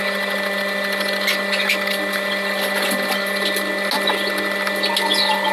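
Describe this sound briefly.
Bird calling.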